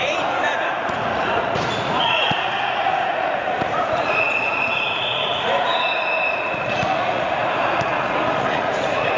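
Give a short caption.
Busy gymnasium din: many overlapping voices echoing in the hall, balls bouncing on the hardwood floor, and frequent short, high sneaker squeaks.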